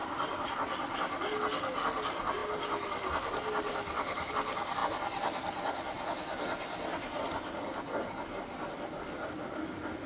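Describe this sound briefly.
Tinplate model trains running on three-rail track.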